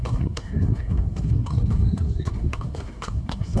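A horse's hooves clopping on a dirt track as it is led at a walk, irregular strikes over a low rumble.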